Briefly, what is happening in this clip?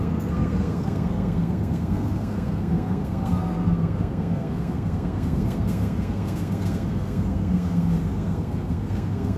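Steady rumble and hum inside a Z 50000 electric multiple unit as it runs.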